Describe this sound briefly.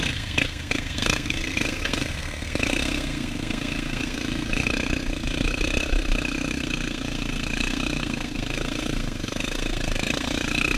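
Dirt bike engine running as it is ridden, its pitch rising and falling as the rider revs and shifts.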